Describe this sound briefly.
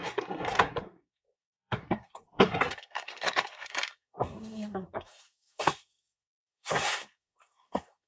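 Eating noises close to the microphone: a string of short, irregular scrapes, clicks and crunches from utensils on a dish and chewing, with brief silent gaps between them.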